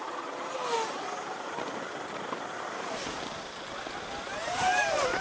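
Sped-up road noise from a bicycle ride: steady wind rush and traffic, with quick warbling pitch sweeps near the end.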